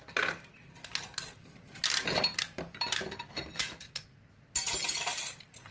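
Steel and friction clutch plates clinking and rattling as they are pried at and lifted out of an automatic transmission's forward clutch drum. About four and a half seconds in there is a short hiss.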